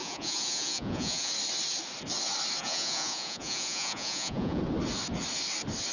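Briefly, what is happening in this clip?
Waterfall rushing as a steady, even hiss, with a few low rumbles of wind or handling on the microphone.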